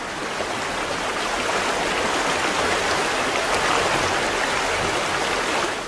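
Steady rush of flowing water that fades out near the end.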